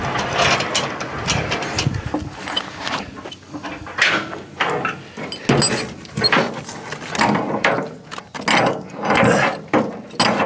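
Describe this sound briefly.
Steel winch cable and its hook being handled and hooked back up.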